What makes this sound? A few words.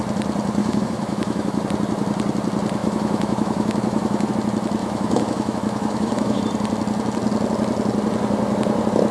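motorcycle engine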